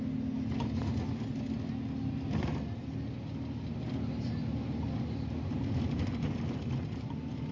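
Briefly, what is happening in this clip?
Steady road and engine drone heard inside the cabin of a moving car.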